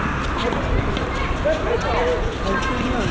Waniminamihama, Ōtsu-shi, Shiga-ken, Japan - 201812241051 Wani Public Tennis Court and Athletic Ground
Title: 201812241051 Wani Public Tennis Court and Athletic Ground
Date: 201812241051
Recorder: Zoom F1
Microphone: Roland CS-10EM
Location: Wani, Otsu, Shiga, Japan
GPS: 35.159310, 135.923385
Content: binaural tennis japan japanese people traffic wind sports children adults talking crow
24 December 2018